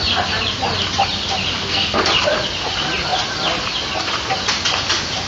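Chickens clucking in the background, with many short, scattered calls and chirps, a faint steady low hum, and a light knock about two seconds in.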